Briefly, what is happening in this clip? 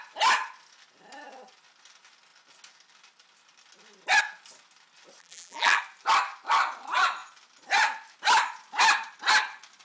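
Toy fox terrier barking at a Hexbug Nano vibrating toy bug: sharp, high barks, some single and some in quick runs of several.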